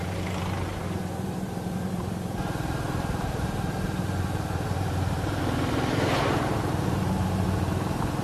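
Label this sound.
motorcycle engine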